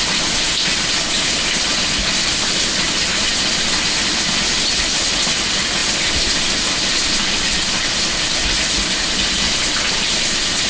Hooke, Dorset, UK - Hooke Park Wood, stream
Hooke Park is a 350-acre working forest in Dorset, south west England, that is owned and operated by the Architectural Association.
Beaminster, Dorset, UK, November 2013